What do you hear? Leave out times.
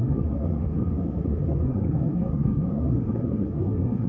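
Airbus A321-200's jet engines at takeoff thrust, heard from inside the cabin through lift-off and the initial climb. They make a loud, steady rumble with a steady engine hum running through it.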